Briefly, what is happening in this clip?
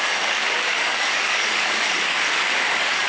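HO scale model trains rolling along the layout's track: a steady whirring rattle of small wheels on the rails, mixed with constant background noise.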